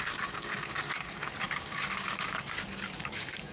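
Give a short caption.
A run of sharp plastic knocks and clatter.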